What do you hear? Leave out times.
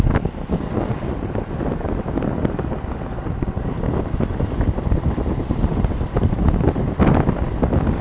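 Wind buffeting the microphone.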